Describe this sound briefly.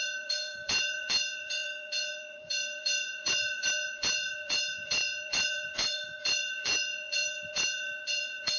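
Metal temple bell rung in a fast, steady, even stream of strokes during the puja.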